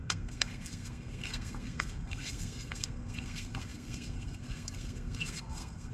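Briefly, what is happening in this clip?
Scattered small clicks and taps of a 2017 Honda Foreman 500's front brake caliper and pads being handled and fitted, irregular and a few sharper than the rest, over a steady low hum.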